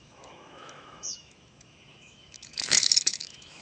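A burst of crackling, rattling clicks about three seconds in, as the bass hooked on the buzzbait is shaken and grabbed by hand. A bird gives one short chirp about a second in.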